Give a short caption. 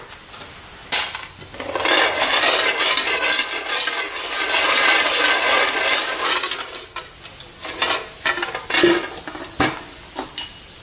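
Small metal lathe chuck parts knocking and clinking in a metal pot of washing liquid.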